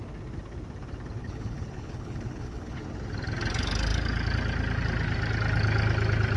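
Mahindra 265 DI tractor's three-cylinder diesel engine running, growing louder about three and a half seconds in and staying louder.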